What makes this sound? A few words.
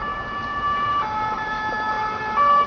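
siren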